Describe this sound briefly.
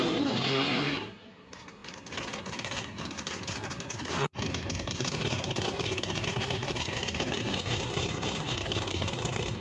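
Drag racing car engine running loud.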